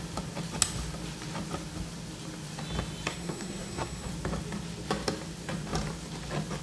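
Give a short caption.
Hand-held lever can opener punching and prying its way around the rim of a steel can.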